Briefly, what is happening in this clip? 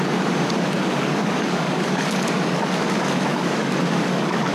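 Small woodland stream running over rocks, a steady even rush of water.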